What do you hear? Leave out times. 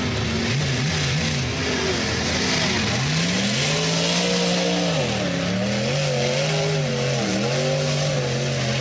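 Lifted 1950s Ford pickup's engine revving hard through a mud pit, its pitch swinging up and down again and again, over a steady hiss of spinning tyres flinging mud.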